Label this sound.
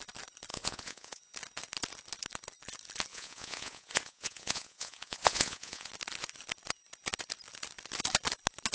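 circuit board handling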